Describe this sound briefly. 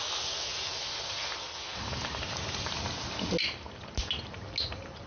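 Hot oil sizzling steadily around a chana dal kachori deep-frying in a kadhai.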